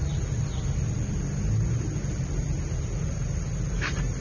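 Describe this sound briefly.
Insects trilling steadily on one high pitch, with a few faint rustles and knocks as leaves are handled.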